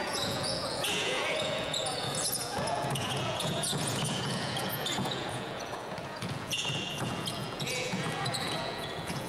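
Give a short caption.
Indoor basketball game play echoing in a large hall: the ball bouncing on the hardwood court.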